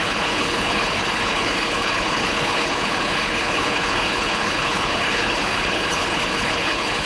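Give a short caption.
Diesel engine of a fire brigade aerial platform truck running steadily to power the boom.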